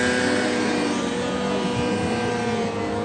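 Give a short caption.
Several snowmobile engines running at high revs at once, their pitches rising and falling over one another.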